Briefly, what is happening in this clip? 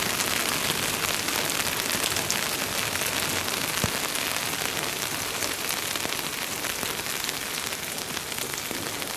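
Steady rain falling on leaves and soil.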